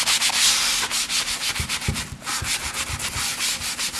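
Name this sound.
sanding sponge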